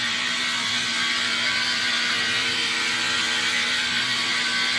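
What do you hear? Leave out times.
Electric hair clippers buzzing steadily as they shave through long hair.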